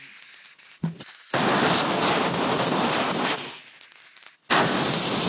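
A pressurised spray hissing at a brake caliper in two long bursts of about two seconds each, the first starting about one and a half seconds in; a sharp click right at the start.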